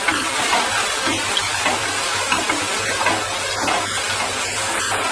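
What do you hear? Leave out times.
Chopped tomatoes and spices frying in oil in a non-stick kadai: a steady sizzle, with the irregular scrape and tap of a wooden spatula stirring them.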